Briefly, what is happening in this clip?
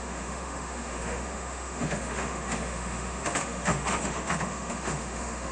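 Caterpillar 416E backhoe loader's diesel engine running steadily under load as the backhoe bucket digs through rocky soil and woody debris, with frequent knocks and clanks of bucket and stones.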